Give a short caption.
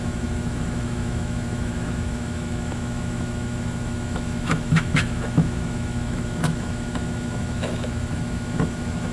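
Utility razor blade scraping across a plastic-weld bead on an HDPE tank to shave off the high spots.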